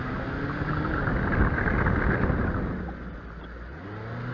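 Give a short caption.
Car accelerating.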